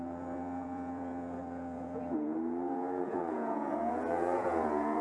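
A small open-wheel race car's engine holds steady revs at the start line, then from about halfway through is revved up and down several times before the launch.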